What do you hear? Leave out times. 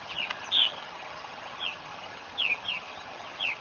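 Field ambience: small birds give short, downward-sliding chirps at irregular intervals, over a faint, high, steadily pulsing insect trill.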